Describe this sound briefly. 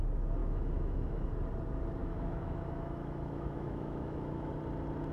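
Keeway Superlight 125 motorcycle engine running steadily while riding, with wind and road noise.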